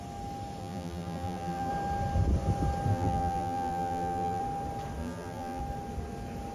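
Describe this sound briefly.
Electric inflatable blower running steadily as it fills a vinyl water slide: a constant whine over a rushing of air.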